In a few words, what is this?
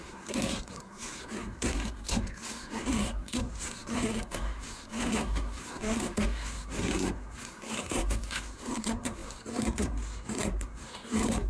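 knife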